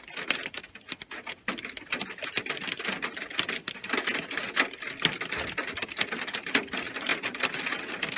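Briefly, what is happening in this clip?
Heavy rain with hail: a dense, irregular pattering of hailstones striking, many sharp ticks over a steady rush of rain.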